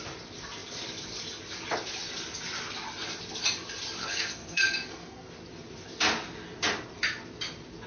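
Metal utensils clanking against a stainless-steel deep fryer and its wire basket: one sharp, ringing clank about halfway through, then several lighter knocks, over a steady hiss of hot frying oil.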